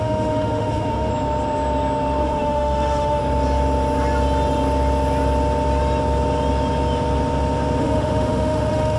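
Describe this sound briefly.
Solaris Urbino 18 IV articulated city bus under way, its DAF diesel engine and Voith Diwa 6 automatic gearbox running as a steady low rumble with whining tones that slowly rise and fall as the speed changes.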